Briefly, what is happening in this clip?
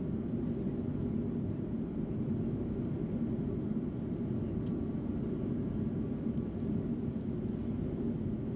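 Steady cabin drone of an Airbus A330-200 in flight, heard from a window seat beside the wing: engine and airflow noise with a steady low hum.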